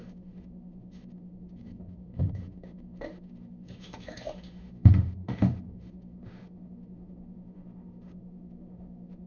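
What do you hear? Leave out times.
A person sipping water from a plastic cup, with slurping sounds and several short, loud low gulps as she swallows, over a steady low hum.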